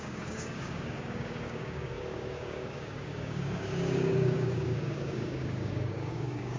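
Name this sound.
vehicle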